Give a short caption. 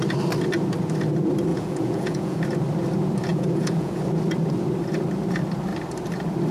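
Light metallic clinks and rattles of hand tools and fasteners as a new ignition coil pack is fitted onto its studs, over a steady low hum.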